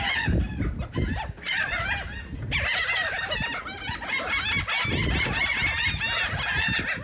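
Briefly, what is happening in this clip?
A flock of laughing gulls calling non-stop as they mob food, many short squawking and laughing calls overlapping one another.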